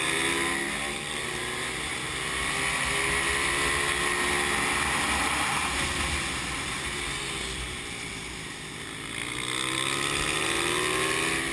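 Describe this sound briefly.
Pit bike engine heard from on board, revving up hard and dropping back over and over as it accelerates out of corners, shifts and slows into the next bend.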